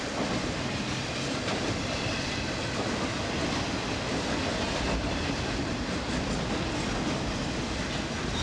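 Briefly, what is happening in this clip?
Cars of a CSX intermodal freight train rolling past on the adjacent track: a loud, steady rumble of steel wheels on the rails.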